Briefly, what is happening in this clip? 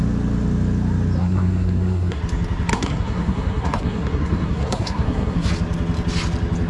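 Motorcycle engine idling at a fuel station: a steady low drone that holds its pitch.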